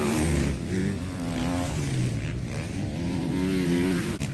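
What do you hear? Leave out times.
Motocross bikes racing past, their engines revving hard and dropping back again and again as riders accelerate out of corners and over jumps, with more than one bike running at once.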